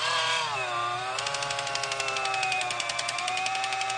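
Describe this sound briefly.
Kitchen Mama electric can opener running on a can of black beans, its motor whining as it cuts around the lid.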